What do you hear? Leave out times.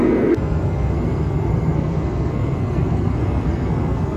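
Steady jet airliner cabin noise in cruise: the hum of the engines and the rush of air heard from inside the cabin.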